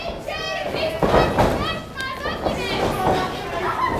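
Children in the audience yelling and calling out over one another, high-pitched and overlapping, with a short thud from the ring about one and a half seconds in.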